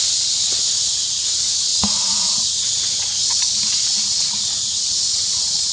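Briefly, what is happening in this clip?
Steady, high-pitched drone of an insect chorus.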